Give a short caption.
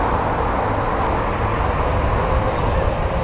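Steady rumble and hiss of taxiing twin-engine jet airliners.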